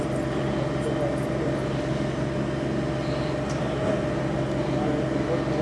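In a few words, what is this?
fire engine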